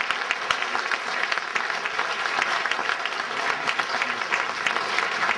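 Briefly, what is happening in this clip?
Audience applauding: many hands clapping in a dense, steady burst of applause.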